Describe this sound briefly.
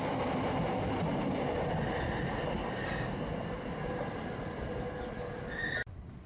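Train running on the rails, its wheels squealing and clicking over rail joints.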